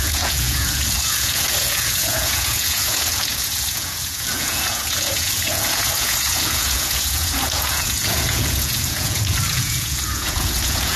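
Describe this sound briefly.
A jet of water spraying onto an elephant's side and splashing onto the ground: a steady hiss of spray over a low rumble.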